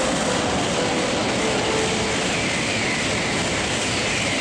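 JR East E4 series Max double-decker Shinkansen train running past close by: a loud, steady rush of wheel and running noise, with a whine high up that falls in pitch again and again.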